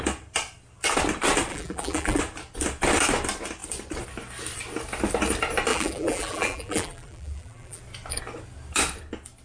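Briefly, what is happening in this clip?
Steel ladle scraping and clicking irregularly against a steel saucepan as a thick dough of rice flour cooked in milk is stirred over the flame, with a low steady hum underneath.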